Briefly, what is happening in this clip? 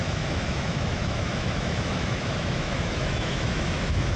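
Steady rush of the Deschutes River running over rocky rapids, with a low wind rumble on the microphone.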